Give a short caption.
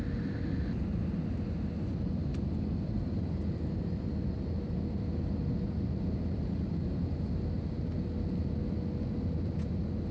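Steady jet-engine and airflow noise heard inside the cabin of an Airbus A320-family airliner descending on approach with its flaps extended.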